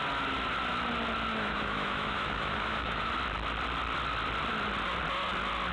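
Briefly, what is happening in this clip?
Dirt-track race car engine heard from inside the cockpit, running hard around the track, its pitch dropping and climbing again several times as the car slows for turns and accelerates out, over a steady rush of tyre and gravel noise.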